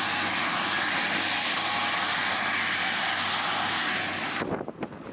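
Airport runway sweeper trucks towing rotating brush units pass close by with a loud, steady rush of engine and brush noise. It cuts off suddenly about four and a half seconds in, and after that there are a few gusts of wind on the microphone.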